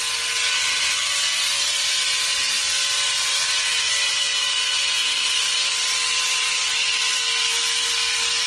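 Electric shaver running with a steady whir as it shaves a monkey's fur.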